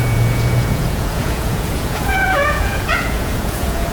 On the second floor, Neighbor's voice, Early in the morning, Chicken sounds, Zoom H6 M/S